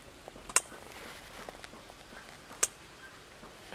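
Two short sharp clicks, about two seconds apart, over a faint steady outdoor background.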